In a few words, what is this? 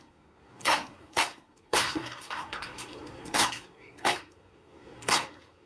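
BB pistol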